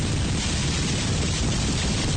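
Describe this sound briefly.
Gorenoise harsh-noise track: a loud, unbroken wall of static-like noise with a heavy rumbling low end and hissing top.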